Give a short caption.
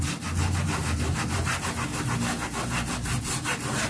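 Paintbrush scrubbing thinned fabric paint into a hand towel's weave.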